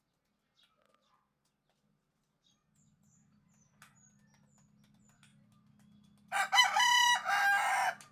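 A rooster crowing once, about six and a half seconds in: a single loud crow lasting about a second and a half.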